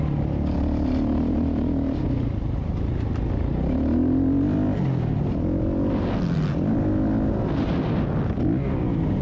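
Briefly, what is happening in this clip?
Motocross bike engine heard from on board, revving up and falling back again and again as the rider accelerates and shuts off around the dirt track.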